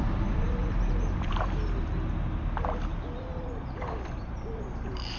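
Spinning reel's drag clicking near the end as a hooked fish takes line. Under it runs a fading low rumble on the microphone, with a bird cooing repeatedly and a few light clicks of rod and reel handling.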